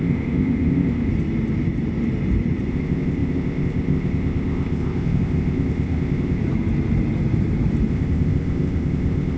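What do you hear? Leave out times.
Jet engines of an airliner heard from inside the cabin while on the ground: a steady, loud rumble with a constant high whine.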